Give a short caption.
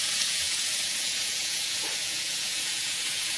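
Beef skirt steak, chopped carne asada and onions sizzling steadily on a hot countertop griddle, with a few light clicks of tongs.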